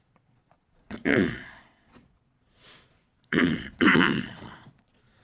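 A man clearing his throat and coughing, two harsh bursts: one about a second in, and a longer one starting sharply about three and a half seconds in.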